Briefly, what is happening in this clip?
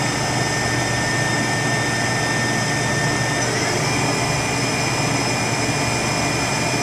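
Okuma & Howa ACT-20 CNC turning center running a program: a steady low machine hum under a high whine from the spindle drive.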